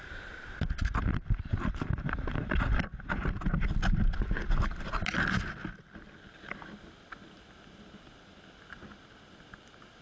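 A camera tumbling through floodwater and brush: a rapid jumble of knocks and scrapes against the housing over rushing water. About five and a half seconds in it stops suddenly, leaving only a faint steady hiss with the odd tick as the camera comes to rest.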